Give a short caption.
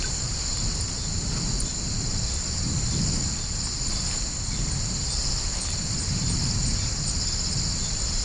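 A steady, high, continuous insect chorus with a pulsing texture.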